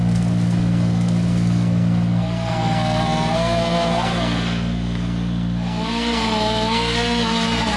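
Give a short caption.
Engine of an aerial bucket truck running steadily.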